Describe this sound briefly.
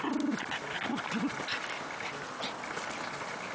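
Shetland sheepdogs and puppies playing.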